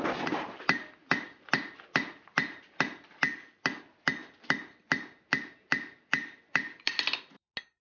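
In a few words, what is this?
anvil hammering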